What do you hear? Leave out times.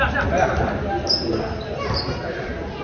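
A basketball bouncing on an indoor court floor, echoing in a large gym.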